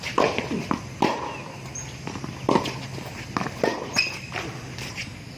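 Tennis balls struck by rackets and bouncing on a hard court during a doubles rally: a run of sharp pops, several a second at times, clustered in the first half and around the middle.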